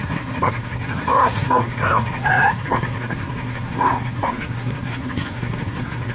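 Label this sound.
dog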